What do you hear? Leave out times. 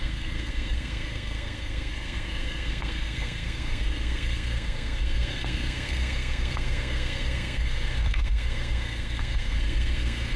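KTM 690 Enduro R's single-cylinder engine running as the bike rides a rough dirt lane, under a heavy low rumble, with scattered knocks and clatters from the track.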